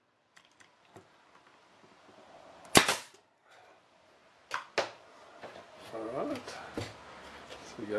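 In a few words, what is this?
nail gun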